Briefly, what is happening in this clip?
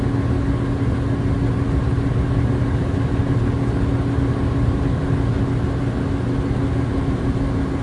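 Ceiling fan running steadily: an even motor hum with a low drone and a higher steady tone, over a soft rush of air.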